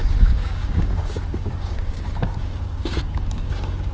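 Low steady rumble of a motor vehicle with scattered light knocks and clicks over it.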